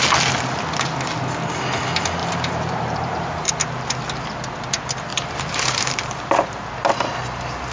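Light metallic clicks and clinks as a car wheel is fitted back onto the hub and its lug nuts handled, with two sharper knocks about six and a half seconds in.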